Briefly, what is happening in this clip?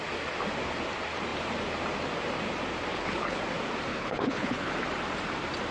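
Steady rush of flowing stream water.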